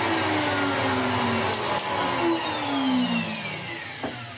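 Table-mounted router's motor running at speed, then switched off about one and a half seconds in and winding down, its pitch falling steadily as it coasts to a stop.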